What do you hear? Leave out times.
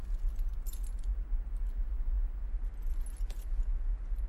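A steady low rumble, with a few faint metallic clinks of chain links scattered through it.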